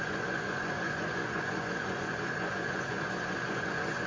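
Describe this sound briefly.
Vitamix 750 Professional Series blender running with just water in the container, a steady motor whine with the water churning.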